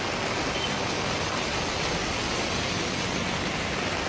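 Steady rushing noise of traffic driving through a flooded, rain-soaked road, with water spraying off the tyres.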